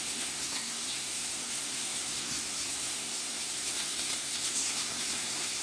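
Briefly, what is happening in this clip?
Automatic small-bottle filling and capping line running: a steady machine hum under a dense hiss, with two short falling squeaks.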